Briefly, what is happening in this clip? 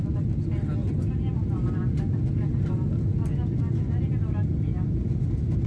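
Airliner cabin in flight: a steady, loud low rumble of engines and airflow, with voices talking quietly over it.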